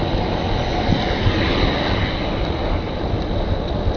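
Wind rushing over the microphone of a camera on a moving road bike, with a low rumble of the tyres on the pavement.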